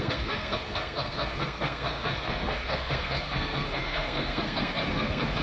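Steam locomotive working under steam, its exhaust chuffing in an even rhythm of about four beats a second, with a steady hiss of steam.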